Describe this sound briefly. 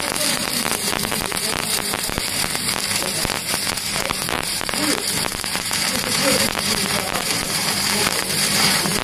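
Stick (SMAW) welding arc with a 6013 electrode: a steady sizzling hiss packed with irregular crackles and spatter pops as the rod burns along the weld.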